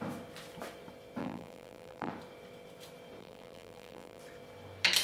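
Kitchen knife cutting through a red onion on a wooden chopping board, the blade knocking the board in four short taps, then a louder knock near the end.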